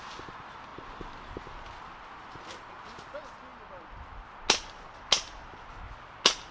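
Three sharp, loud cracks: two about two-thirds of a second apart, then a third about a second later.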